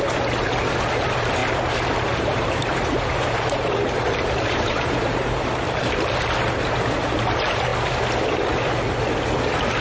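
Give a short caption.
Dock bubblers churning the water: a steady rushing, gurgling wash with a low, steady hum underneath.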